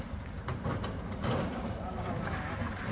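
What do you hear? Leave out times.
Truck engines running low and steady as light trucks crawl past on a rough dirt road.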